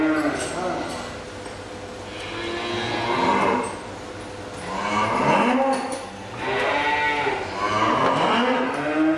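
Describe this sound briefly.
Dairy cows mooing in a barn.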